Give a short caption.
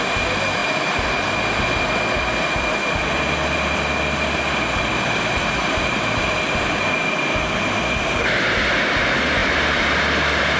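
HAL Tejas fighter's single GE F404 turbofan on a full-afterburner takeoff.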